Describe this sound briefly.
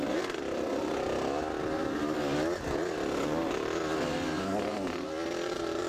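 Two-stroke Kawasaki KX dirt bike engine being ridden, revving up and dropping back again and again as the throttle opens and closes.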